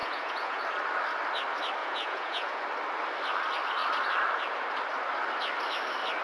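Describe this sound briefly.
Short high-pitched chirps in quick runs of three or four, over a steady hiss.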